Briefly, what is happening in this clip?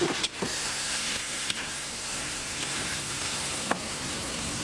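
Bean sprouts and vegetables sizzling steadily in a large steel wok while being stir-fried, with a metal ladle clicking against the wok a few times.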